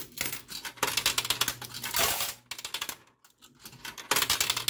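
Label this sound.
coin pusher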